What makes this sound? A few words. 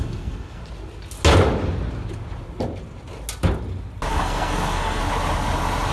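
diesel engine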